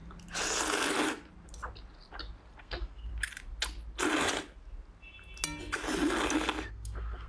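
A person slurping thin noodles out of a bowl of broth: three loud slurps, about half a second in, around halfway and near the end, with small wet mouth clicks between.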